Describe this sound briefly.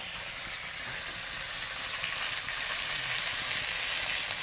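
Small fish sizzling as they fry in hot oil in a wok, the sizzle dropping and rising a few times. In the later part a metal spatula scrapes and taps against the pan as the fish are turned, one tap sharper than the rest.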